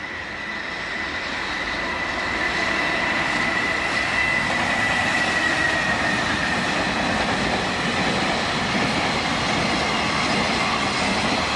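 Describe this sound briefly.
A JR Freight container train hauled by an EF210 electric locomotive passing close by, a loud steady rush and rumble of wheels on rail.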